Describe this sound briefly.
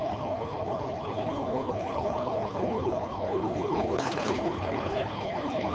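Vehicle siren wailing, its pitch sweeping up and down.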